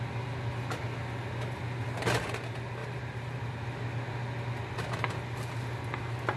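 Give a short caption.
Spatula scraping and knocking against a large metal wok as stir-fried noodles are tossed, with irregular sharp clanks scattered through, over a steady low hum.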